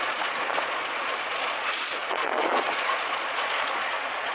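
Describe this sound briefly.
A bicycle rolling over paving and cobblestones with a dog running alongside: steady rattling and rapid clicking and tapping.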